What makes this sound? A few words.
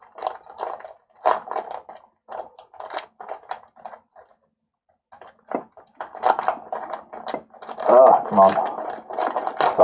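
card pack wrapper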